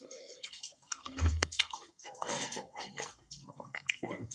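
Close-up eating sounds of a person chewing chicken kebab and rice: irregular wet smacks and small clicks from the mouth. There is a dull thump about one and a half seconds in.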